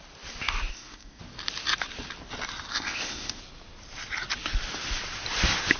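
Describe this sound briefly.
Rustling and scattered light clicks of handling: a nylon jacket sleeve moving and metal tongs working grilled steak on a wooden cutting board.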